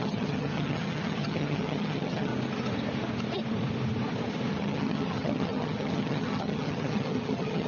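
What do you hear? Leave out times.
A steady, loud mechanical hum with a hiss over it, like a motor running, unchanging throughout.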